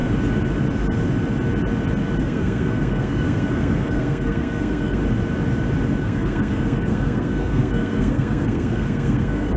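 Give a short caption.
Steady in-flight cabin noise of a Boeing 737-700 heard from a window seat over the wing: the low rush of airflow and the drone of its CFM56 turbofan engines, with a thin steady whine on top.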